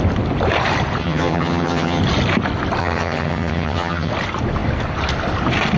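Wind buffeting the microphone over water washing around a small outrigger fishing boat, with a couple of light knocks as fish are handled between a bucket and a cooler.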